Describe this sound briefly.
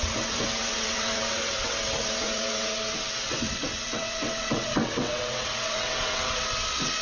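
A power tool running steadily with a loud hissing noise.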